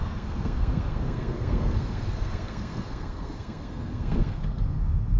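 Car moving slowly, a steady engine and road noise with a heavy low rumble of wind on the microphone at the open window. It eases off about three and a half seconds in and picks up again.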